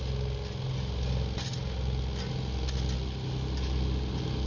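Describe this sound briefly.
Train passing close by.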